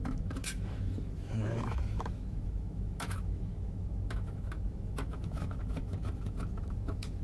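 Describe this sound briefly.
A screwdriver driving screws into a hard drive's metal mounting bracket, making many small irregular metal clicks and scrapes.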